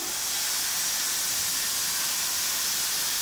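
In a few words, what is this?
leather splitter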